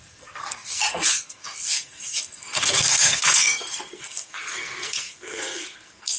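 Kitchen clatter of cutlery and dishes: scattered light clinks and knocks, a louder rattle about three seconds in, and a few sharp clicks near the end.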